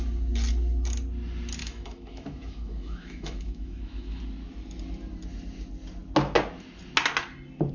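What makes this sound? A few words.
ratchet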